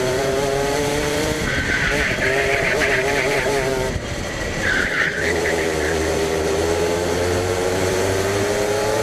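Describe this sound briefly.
Go-kart engine heard from an onboard camera mounted on the kart, revving through corners.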